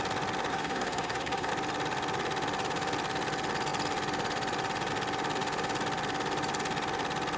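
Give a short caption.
Super 8 film projector running: a steady mechanical whir with a constant hum tone from its motor and film transport.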